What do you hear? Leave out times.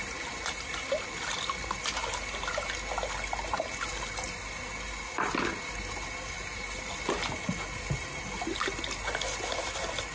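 Water trickling steadily, with scattered sharp knocks and clicks.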